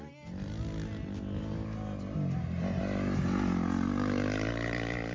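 Rally motorcycle engine running hard, coming in loud less than half a second in; its pitch drops about two and a half seconds in and then climbs again as the rider works the throttle, with another quick dip and rise near the end.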